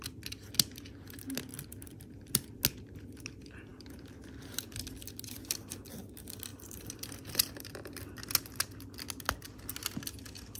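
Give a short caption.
Small irregular clicks and clacks of Lego Technic plastic parts being handled and snapped together, over a faint steady low hum.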